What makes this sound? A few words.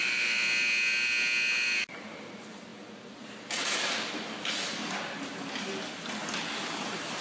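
arena horn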